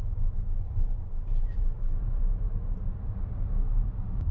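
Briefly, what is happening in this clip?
Cable car cabin climbing: a steady low mechanical rumble and hum heard from inside the cabin.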